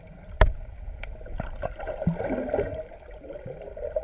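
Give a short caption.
Muffled underwater sound picked up by a GoPro in its waterproof housing: water swishing and gurgling, with a few sharp knocks.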